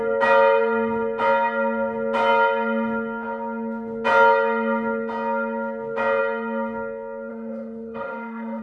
essen, old catholic church, bells
and last not least the number four.
Big thanks to Mrs.Weyerer-Reimer for ringing them for me.
Projekt - Klangpromenade Essen - topographic field recordings and social ambiences
Essen, Germany, 10 June 2011